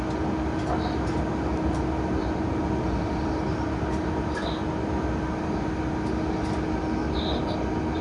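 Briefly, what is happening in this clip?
Steady running noise inside the cab of an electric locomotive on the move.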